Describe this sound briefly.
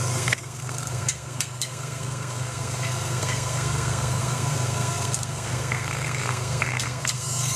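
Food sizzling on a hot teppanyaki steel griddle, with a metal spatula scraping and tapping on the plate. A steady low hum runs underneath.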